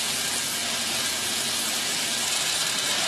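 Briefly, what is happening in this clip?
Coin-minting machinery running: a steady, hissing mechanical din.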